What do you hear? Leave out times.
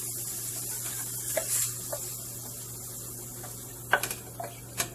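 Wooden spatula knocking and scraping against a stainless-steel pan in irregular clatters while ground pork and bitter gourd are stir-fried, over faint sizzling and a steady low hum.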